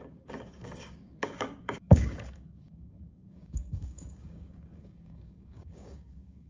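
Objects being handled: a quick run of clicks and scrapes, a heavy thump about two seconds in and a softer low thump about a second later, then a few faint ticks.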